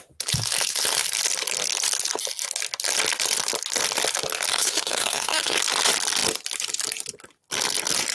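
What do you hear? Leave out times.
Plastic wrapper of a football trading-card hanger pack being torn open and crinkled in two long stretches.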